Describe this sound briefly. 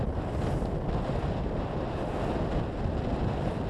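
Wind buffeting the microphone over the rush of choppy water against the hull of a bass boat running across the lake.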